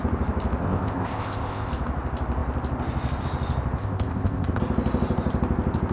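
Jump rope slapping a paved patio a little over twice a second as it is skipped, each strike a sharp click. A steady low throbbing hum runs underneath.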